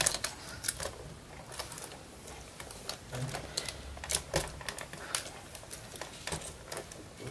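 Irregular light plastic clicks and taps as toy robot boxer figures are handled and fitted onto the plastic boxing-ring base.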